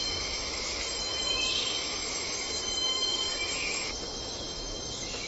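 Steady ambient chorus of insects, a continuous high-pitched chirring with no single caller standing out.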